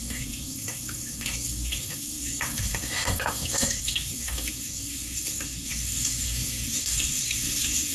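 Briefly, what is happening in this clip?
Hot oil sizzling and crackling in a deep fryer around a basket of cut potato fries, with a few sharp metal knocks from the fry basket.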